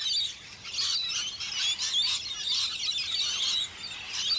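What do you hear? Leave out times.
A flock of rainbow lorikeets calling, with many short, high, wavering calls overlapping without a break.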